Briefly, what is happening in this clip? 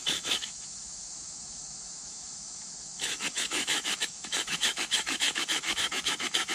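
Small hand saw cutting a wooden stick with quick back-and-forth strokes, in two runs.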